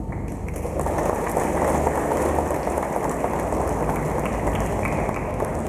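Congregation applauding, the clapping swelling about half a second in and easing off near the end.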